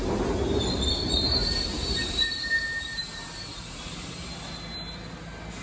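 New York City subway train braking into a station: a loud low rumble of wheels on rail, with high-pitched wheel and brake squeals between about a half and two and a half seconds in. The rumble then drops to a quieter, steady level as the train slows to a stop.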